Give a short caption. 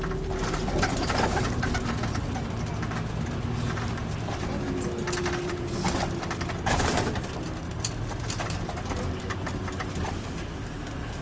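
Nissan Diesel Space Runner UA city bus heard from inside while driving: the diesel engine runs with its pitch stepping up and down as the bus changes speed, over a steady clatter of body and door rattles.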